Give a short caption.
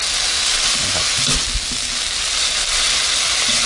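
Water spinach stir-frying in a steel wok: a steady sizzle.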